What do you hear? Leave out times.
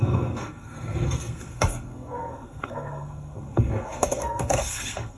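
A metal ladle stirring hot milk in a steel pot: a slosh and scrape between sharp clinks of the ladle against the pot, several times.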